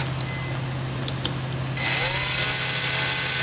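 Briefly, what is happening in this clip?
Cordless drill-driver turning a screw bit to drive a fastener through the trigger assembly into a soil pick's handle housing: a few short whirs.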